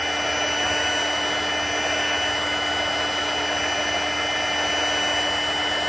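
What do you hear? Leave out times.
Stampin' Up! craft heat gun blowing steadily with a constant motor hum, drying wet watercolour ink on paper.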